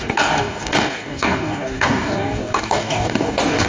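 Pickleball paddles striking a hard plastic ball during a rally: about eight sharp pops, unevenly spaced.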